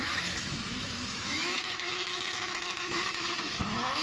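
Drift car's engine revving high, its pitch rising and falling again and again, with tyres squealing as the car slides sideways in heavy tyre smoke. A single sharp crack near the end.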